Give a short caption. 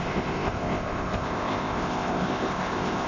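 Large diesel farm machinery engine running steadily, a constant hum with a thin steady whine above it.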